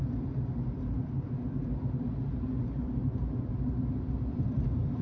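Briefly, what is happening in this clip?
Steady engine and road noise heard inside a car cabin while driving along a highway: an even low rumble with a constant hum.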